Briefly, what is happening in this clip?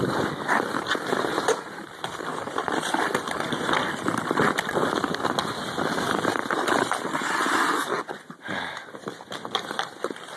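Ice hockey skate blades scraping and gliding on rink ice, with scattered sharp clicks of a hockey stick striking a puck.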